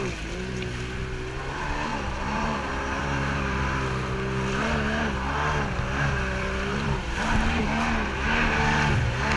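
Stand-up jet ski engine running under way, its pitch rising and falling repeatedly as the throttle is worked, with a hiss of water spray and wind. The engine is loudest about three-quarters of the way through.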